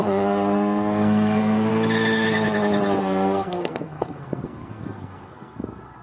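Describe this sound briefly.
Honda Prelude's H22 four-cylinder VTEC engine revving hard as the car accelerates away.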